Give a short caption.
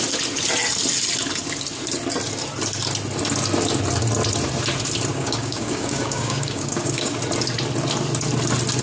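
Kitchen tap running into a stainless steel sink, the stream splashing over hands rinsing food under it.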